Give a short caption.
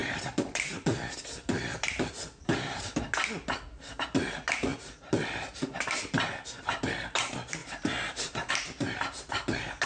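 A man beatboxing into a studio condenser microphone: a fast, dense stream of mouth-made kick, snare and click sounds that starts abruptly. It is a vocal percussion take recorded as the drum track for an all-acoustic remix.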